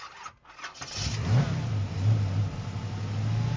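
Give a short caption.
A run of short mechanical clicking bursts.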